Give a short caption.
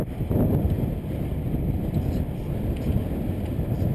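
Wind rushing over the microphone of a bicycle-mounted camera at riding speed.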